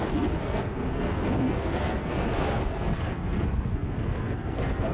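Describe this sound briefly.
Wind rushing and buffeting over a helmet-mounted action camera's microphone on a bicycle descending at about 30 mph, a steady loud rumble.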